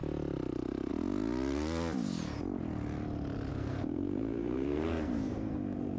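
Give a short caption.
Turbocharged 2021 Yamaha YZ450F dirt bike's single-cylinder four-stroke engine running on the move, revving up and dropping back again and again as the rider works the throttle and shifts.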